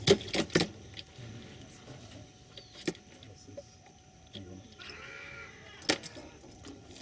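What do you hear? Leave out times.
Scattered sharp clicks and knocks from New Caledonian crows moving about and handling stones at a clear acrylic box apparatus.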